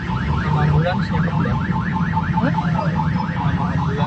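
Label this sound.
siren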